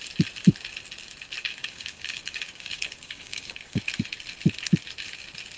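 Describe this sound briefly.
Underwater ambience heard through a camera's housing: a steady crackling hiss with scattered dull low knocks, often in twos and threes.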